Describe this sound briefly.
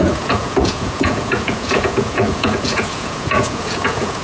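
Irregular small metallic clicks and ticks as the Stanley 71 router plane's adjuster is worked a little at a time along its threaded stud, whose threads are deformed and binding.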